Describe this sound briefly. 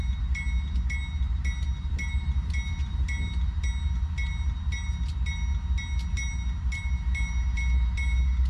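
GE Dash 9-44CW diesel locomotive running heavily as it pulls a train slowly past a grade crossing.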